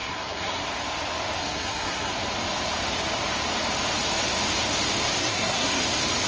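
Norfolk Southern diesel locomotives led by a GE C40-9 standard-cab, engines working hard under load as they pull an intermodal train upgrade. The steady engine noise grows gradually louder as the locomotives approach.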